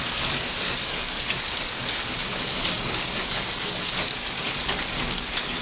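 Heavy rain pouring steadily as a dense, even hiss, with drops striking a car roof and the paved street.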